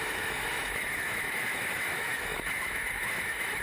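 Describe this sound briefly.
Dirt-track race car engine at racing speed, heard loud and close from inside the cockpit.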